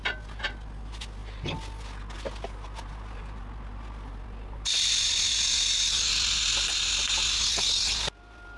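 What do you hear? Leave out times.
Vertical bandsaw cutting stainless-steel tube.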